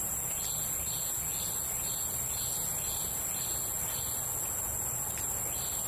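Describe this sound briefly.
Insect chorus.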